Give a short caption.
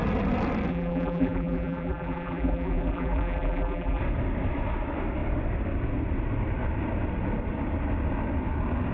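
Jet noise from the twin Pratt & Whitney F119 turbofans of an F-22 Raptor making a high-speed display pass: a steady, loud, rushing engine sound.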